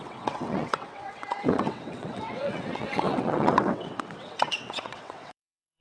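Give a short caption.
Tennis ball struck by a racket in a volley drill.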